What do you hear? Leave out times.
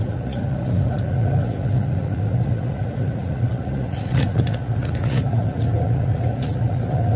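A car driving.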